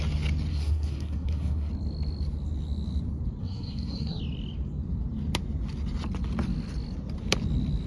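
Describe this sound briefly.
Fig leaves rustling and brushing close to the microphone as small green figs are thinned off a branch by hand, with a few sharp clicks.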